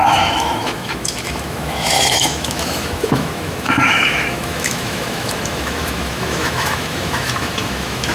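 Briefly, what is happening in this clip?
Eating sounds.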